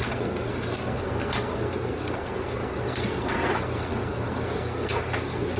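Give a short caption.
Scattered light clicks and taps of small metal and plastic parts as a cassette deck's tape transport mechanism is handled and set back into its chassis.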